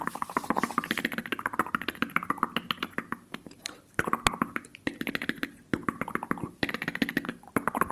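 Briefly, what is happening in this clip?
Fast ASMR mouth sounds close to the microphone.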